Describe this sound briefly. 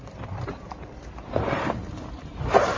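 Tyres of an electric SUV crunching and scrabbling over loose gravel as it climbs a steep dirt track.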